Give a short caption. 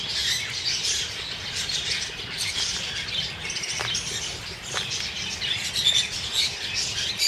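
A chorus of small birds chirping and twittering without a break, made up of many short, high notes.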